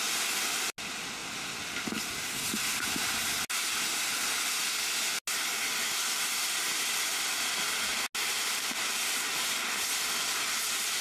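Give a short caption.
Chilies, lemongrass and chicken pieces sizzling hard in hot oil in a large wok, stirred with a wooden spatula. A steady frying hiss with several brief dropouts.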